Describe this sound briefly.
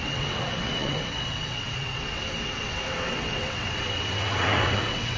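Electric motors and propellers of the SweptBack, a home-built MultiWii multirotor copter, running in flight: a steady whirring buzz with a high whine that wavers up and down in pitch.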